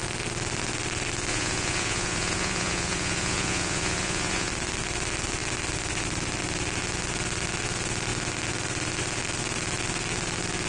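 Steady hiss with a low electrical hum underneath, unchanging throughout: background noise of the recording with no other sound on it.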